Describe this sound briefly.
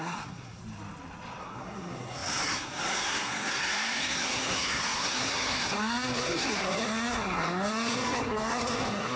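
Two drift cars in a tandem run, engines revving hard, pitch rising and falling with the throttle over screeching tyres.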